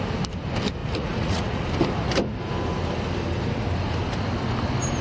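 A Pontiac's car door being opened by its outside handle, with a few sharp clicks and knocks of the handle and latch between about a half and two seconds in. Steady passing-traffic noise runs underneath.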